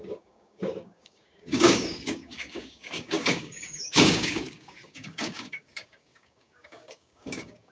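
A door sliding and rattling: a run of irregular scrapes and knocks, loudest about one and a half and three and a half seconds in.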